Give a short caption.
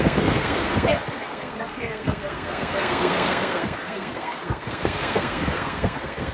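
Surf washing onto a beach.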